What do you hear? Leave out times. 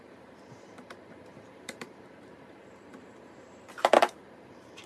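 Scattered small clicks and taps of a screwdriver and plastic laptop parts being handled on a laptop's underside.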